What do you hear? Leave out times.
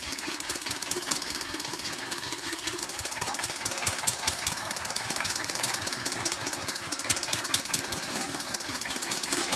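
Single-cylinder diesel engine of a two-wheel walking tractor (hand tractor with iron cage wheels) running steadily with a fast, even knock of its firing strokes.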